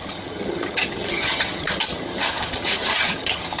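Paper dollar bills being unfolded and handled, a string of short crinkles and rustles starting about a second in.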